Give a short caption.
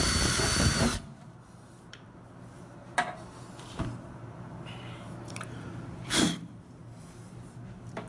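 Electric hand drill running steadily with a high whine as it bores a hole through the podium's panel.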